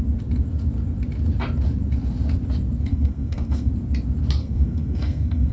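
Scissors snipping through a strip of accordion-folded paper in short, irregular cuts, about one or two snips a second, over a steady low hum.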